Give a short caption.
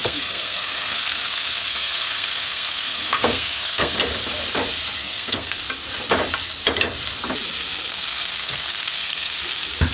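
Sliced cabbage, onion and leek sizzling in a frying pan over a gas flame while being stirred with a wooden spatula.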